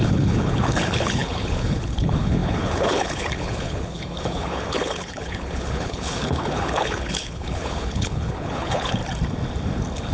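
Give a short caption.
Wind buffeting the microphone in a steady low rumble, with water splashing and lapping against a kayak's hull at irregular moments as it moves over rippled sea.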